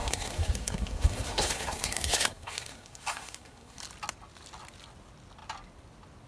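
Crackling, tearing rustle for about two seconds as a knife cuts into a fresh ear of corn among its stripped husk leaves, followed by scattered small clicks and scrapes of the knife on the cob.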